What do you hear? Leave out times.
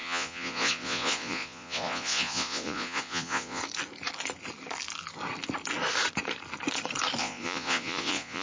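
Close-miked eating sounds: a person chewing with lip smacks and mouth noises. Later a spoon scoops kimchi jjigae, a liquid stew, from the pot.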